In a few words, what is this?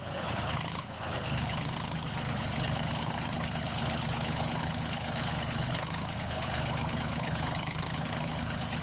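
tractor engine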